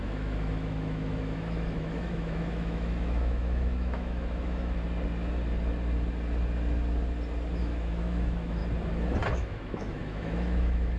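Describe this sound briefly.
Jeep Wrangler JL engine running at low revs while the vehicle crawls over a rocky dirt trail.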